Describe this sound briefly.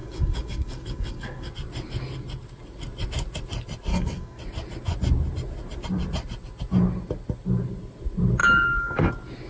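A block of hard cheese rasped over a metal grater in quick repeated scraping strokes.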